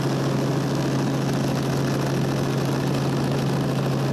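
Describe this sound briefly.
Helicopter engine and rotor running steadily in flight, a loud even drone heard from inside the cabin.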